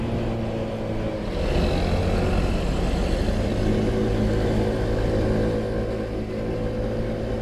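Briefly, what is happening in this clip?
Motor scooter riding through city traffic, its engine running steadily under road and wind noise, heard from the rider's seat.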